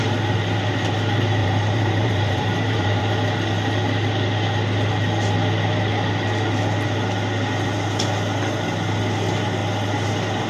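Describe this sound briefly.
Steady hum of a running machine or motor, with a handful of short sharp clicks or knocks scattered through it.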